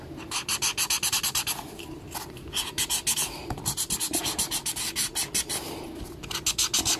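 Felt tip of a yellow highlighter scribbled back and forth on sketchbook paper, colouring in. It comes in quick scratchy strokes, about eight a second, in several runs with short pauses between them.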